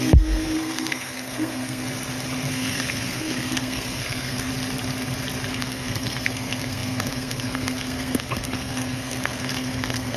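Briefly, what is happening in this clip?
New York strip steak searing in hot oil in a nonstick frying pan.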